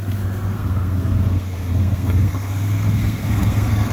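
A loud, steady, low-pitched engine drone.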